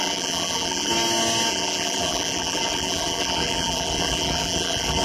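CNC flatbed cutter plotter running while its tool head cuts a corrugated cardboard sheet: a steady machine whine made of several held tones over a loud even hiss.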